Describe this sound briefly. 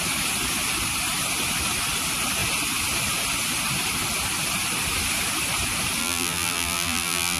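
Mountain stream water cascading over boulders in a small waterfall: a steady, even rush of falling water.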